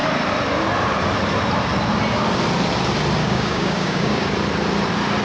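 Steady city street traffic noise with a low engine hum underneath.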